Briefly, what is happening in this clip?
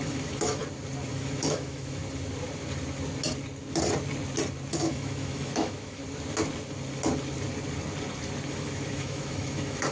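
Squid adobo simmering in its sauce in a frying pan, a steady bubbling hiss.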